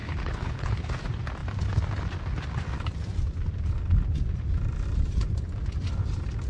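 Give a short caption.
Wood fire catching in a stone hearth, crackling and popping with many sharp snaps over a steady low rumble.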